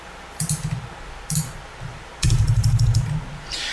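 Keys pressed on a computer keyboard: a few single clicks, then a quicker, louder run of keystrokes about two and a half seconds in.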